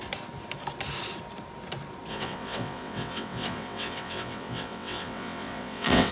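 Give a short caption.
Scattered light clicks and taps of hands working a wire soap cutter: soap pieces handled on its plastic bed and the wire's tension being loosened.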